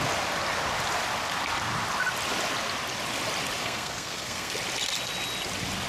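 Steady wind noise on the microphone and water lapping, an even hiss with a low rumble, with one sharp click about four and a half seconds in.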